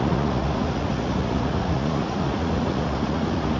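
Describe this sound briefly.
Steady wind rumbling on the microphone, an even low hiss with no distinct engine note or other events.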